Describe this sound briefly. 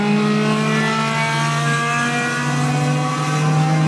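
Car engine heard from inside the cabin at motorway speed.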